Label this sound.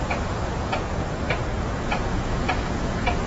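clock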